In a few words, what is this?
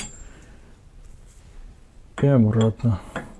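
hydraulic press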